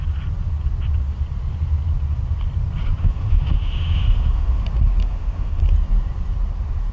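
Airflow of a paraglider in flight buffeting the camera microphone: a steady low wind rumble, with a couple of sharp knocks near the middle.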